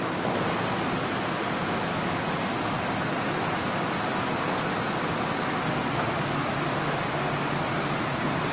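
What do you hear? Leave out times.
Steady rushing hiss of factory machinery in a sweets-cooking room, even and unbroken, with no distinct knocks or clatter.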